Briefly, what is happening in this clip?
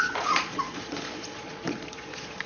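Four-week-old Rhodesian Ridgeback puppies whimpering.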